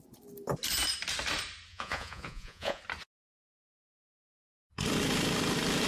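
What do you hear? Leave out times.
Metal clanks, knocks and clicks as a heavy dual rear wheel on a wheel dolly is worked onto its hub and its lug nuts are started by hand.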